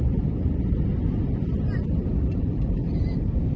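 Steady low rumble of a jet airliner's engines and rushing air, heard inside the passenger cabin during the descent.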